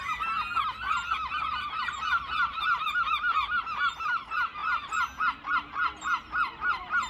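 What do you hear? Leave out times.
Juvenile herring gull begging for food, a noisy, rapid, repeated high-pitched call.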